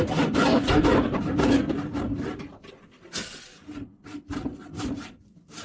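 A hand ratchet clicking in quick, rasping strokes. The strokes are loudest for the first two seconds or so, then fainter and more spaced out.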